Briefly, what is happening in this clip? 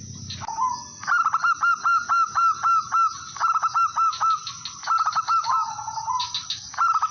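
Male zebra dove cooing.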